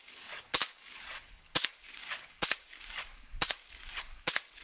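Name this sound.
rifle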